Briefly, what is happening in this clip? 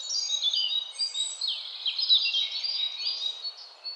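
Recorded birdsong ambience: several birds chirping and singing over a soft steady hiss.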